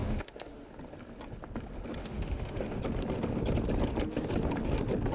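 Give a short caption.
Wind buffeting the microphone as an electric mountain bike rides an enduro trail, with the bike clicking and rattling over the rough ground.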